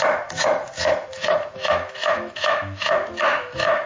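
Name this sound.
knife chopping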